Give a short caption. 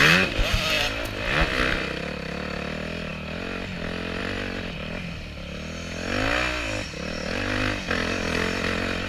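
Motocross bike engine revving up and falling back again and again as it is ridden hard over a rough dirt track, heard from a helmet-mounted camera. Frequent knocks and rattles from the bumps, with wind noise underneath.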